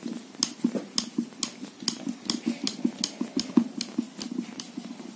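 Screwdriver clicking and turning in the terminal screw of an angle grinder's switch as the power lead is loosened: a run of light, irregular clicks, about three a second.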